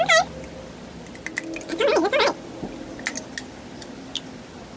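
A spoon clicking and scraping against a small glass baby-food jar, a handful of light separate clicks. Two short hummed vocal sounds stand out as the loudest: a brief high one about a third of a second in, and a wavering lower one around two seconds in.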